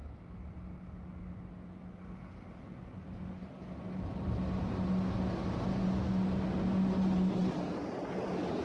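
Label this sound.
passenger train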